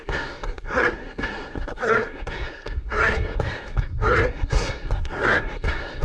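A runner's hard breathing from exertion while running, close to the microphone: loud gasping breaths about once a second.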